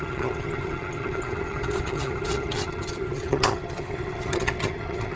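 Overhead laboratory stirrer's motor running at a steady speed with a steady hum, stirring a gum premix into the water phase, with a few light clicks of glassware and handling.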